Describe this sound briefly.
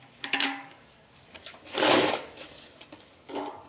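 Plastic LNB holder and LNB being fitted onto a satellite dish's feed arm: a few short plastic knocks and scrapes.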